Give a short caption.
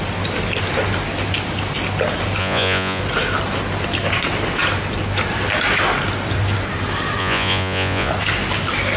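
A person chewing pieces of roast pork in pork-blood sauce, with scattered small mouth clicks and smacks.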